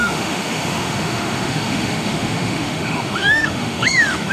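Ocean surf breaking and washing up a sandy beach in a steady rush. Between about three and four and a half seconds in, a child's voice cuts in with a few short, high squeals that rise and fall.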